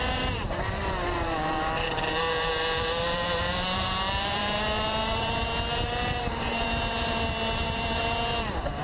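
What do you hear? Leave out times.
Racing kart's two-stroke engine at full throttle, heard onboard: the revs climb steadily along the straights and fall sharply each time the driver lifts for a corner, several times over, before climbing again.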